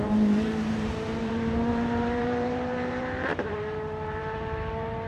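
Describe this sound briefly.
A Nissan Primera BTCC Super Touring car's 2.0-litre naturally aspirated SR20DE four-cylinder, on individual throttle bodies, accelerating hard past and away with a loud intake note.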